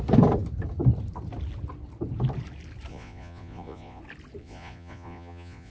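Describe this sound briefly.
Gill net being hauled by hand into a small boat.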